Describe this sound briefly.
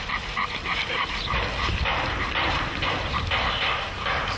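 Dog barking repeatedly, a quick run of short barks.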